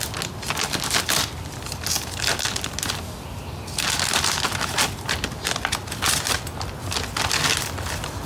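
A crinkly bag of seed being handled and rummaged through, a run of small crackles and rustles.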